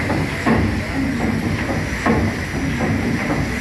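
PS Waverley's three-cylinder triple-expansion steam engine running steadily as it drives the paddle wheels. Its cranks and rods give a rhythmic beat over a continuous hum and steam hiss, with a heavier knock about every second and a half and lighter strokes between.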